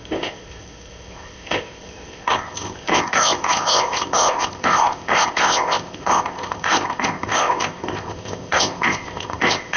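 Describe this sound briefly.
A metal spoon stirring cashews and raisins frying in ghee in a metal pan.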